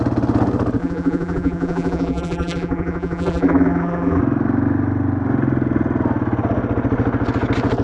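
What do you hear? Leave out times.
Yamaha quad bike engine running while being ridden, its note shifting a little with the throttle.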